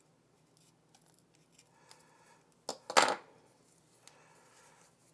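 Needle-nose pliers and an old cardboard-sleeved electrolytic capacitor being handled as the old capacitor is pushed out of its sleeve: faint rubbing and small ticks, with two sharp metallic clicks about two and a half seconds in, the second the loudest.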